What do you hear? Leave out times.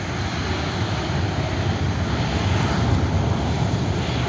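Boeing 787 airliner's jet engines running as it lines up and spools up for takeoff.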